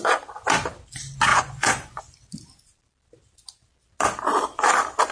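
Small sharp clicks and taps of miniature train ornament cars being handled and knocked against each other. There are two single clicks in the first two seconds, then a quick run of several clicks about four seconds in.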